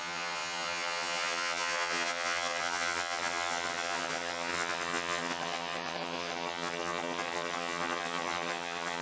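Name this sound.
floodwater splashing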